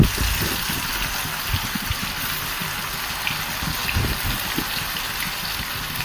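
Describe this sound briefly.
Masala-coated potato slices deep-frying in hot oil.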